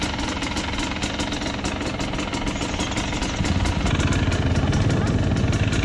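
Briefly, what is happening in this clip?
KTM 250 EXC TPI single-cylinder two-stroke dirt bike engine idling.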